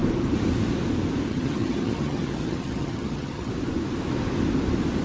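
Calm sea waves washing onto a beach: a steady, low rushing of surf with no distinct breaks.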